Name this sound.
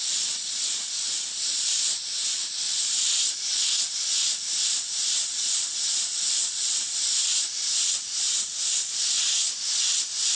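airbrush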